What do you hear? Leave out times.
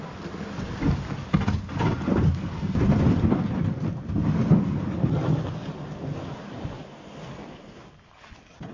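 Hollow booming thuds, knocks and scraping from a 12-foot aluminum jon boat being flipped over onto a wheeled cart and hauled over the ground, an irregular run of bangs with rough scraping between them.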